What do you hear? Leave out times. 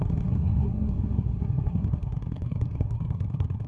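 Harley-Davidson big-twin V-twin engine fitted with aftermarket slip-on mufflers: Bassani 3" Firepower for most of the clip.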